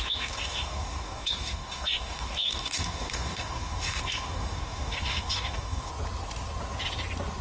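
Small birds chirping in short, scattered calls, with a few sharp clicks of a freshwater mussel shell being handled on gravel around the middle.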